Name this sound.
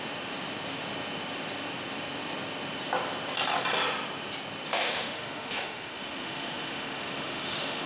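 metal clanking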